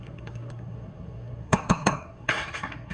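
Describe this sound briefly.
A ring of metal measuring spoons clinking and clattering against a glass bowl and the countertop.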